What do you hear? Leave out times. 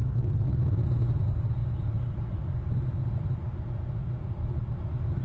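Steady low rumble of wind buffeting the nest camera's outdoor microphone, rising and falling in strength.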